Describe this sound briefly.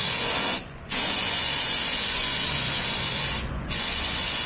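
Compressed-air spray gun with a gravity-feed cup, hissing as it sprays finish.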